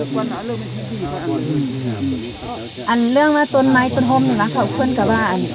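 People talking in a group, a voice growing louder about halfway through, over a steady high hiss.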